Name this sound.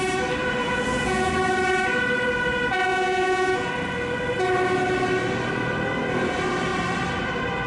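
siren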